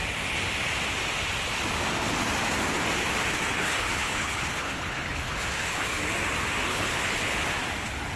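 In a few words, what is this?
ocean waves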